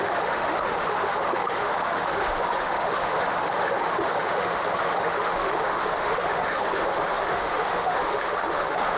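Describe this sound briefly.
Flowing river water: a steady rushing noise with no breaks or changes.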